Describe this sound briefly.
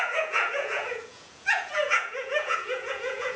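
A man's loud, wordless vocal outbursts.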